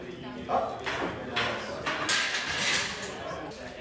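Voices in a gym weight room during a bench press attempt, with loud hissing bursts of breath or shouting between about one and three seconds in.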